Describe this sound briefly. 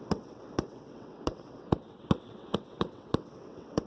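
Fireworks bursting in the sky.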